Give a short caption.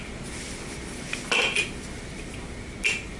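Air bubbles in risen French bread dough squeaking and popping as it is rolled out with a wooden rolling pin: about nine short, sharp squeaks and pops at irregular intervals. The squeaking is taken as the sign of a good, well-risen bread dough.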